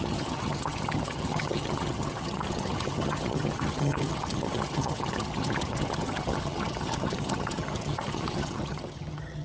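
Potatoes boiling in a pot of water: a faint, steady bubbling with many small pops, quieter in the last second.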